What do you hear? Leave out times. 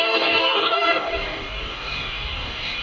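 NJ Transit push-pull commuter train arriving at a station.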